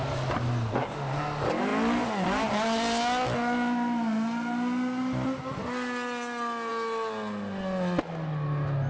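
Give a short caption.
Rally car engines at full throttle on a tarmac street stage, revving hard up through the gears with a sharp drop at each shift. The pitch dives low several times as cars brake, change down and pass.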